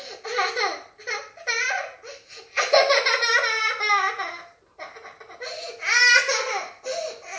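A toddler laughing hard, in several high-pitched fits with short breaks between.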